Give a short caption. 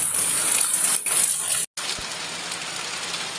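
Heavy rain pouring, with water streaming off the edge of a corrugated roof.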